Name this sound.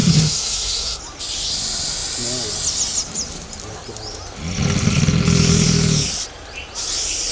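elephant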